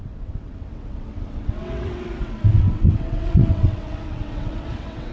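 Racing quadcopter with Cobra 2204 2300kv motors and 5-inch bull-nose propellers flying fast toward the microphone: a steady high buzz that grows louder. A few low thumps of wind on the microphone come about two and a half to three and a half seconds in.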